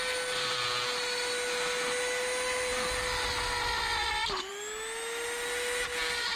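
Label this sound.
rotary tool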